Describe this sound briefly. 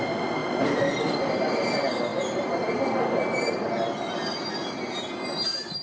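JR East E257 series electric multiple unit arriving at a platform: steady rumble of the cars rolling past.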